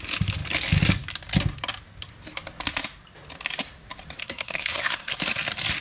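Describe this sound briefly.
Plastic packaging crinkling and rustling, with scattered light clicks and clinks of small metal parts being handled, as a new piston kit is unpacked.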